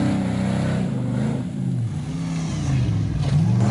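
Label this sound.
car engine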